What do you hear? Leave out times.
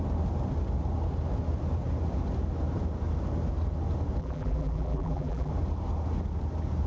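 Steady road and wind noise of a car driving, heard from inside the cabin, with a deep low drone underneath.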